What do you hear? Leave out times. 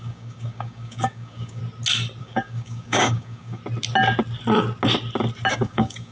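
Close-up eating sounds: chewing and mouth smacks, with scattered clicks of fingers picking noodles and chicken from a glass bowl.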